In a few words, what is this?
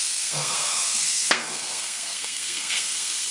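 water tap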